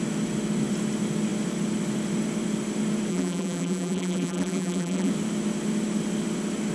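Steady low electrical-sounding hum with a thin, high-pitched whine over it, unchanging throughout.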